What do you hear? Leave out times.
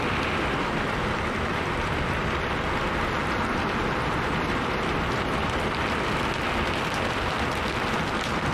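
Steady rainfall.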